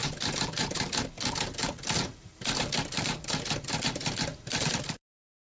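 Typewriter typing: a quick run of keystroke clacks with a short pause about halfway through, stopping abruptly about four and a half seconds in.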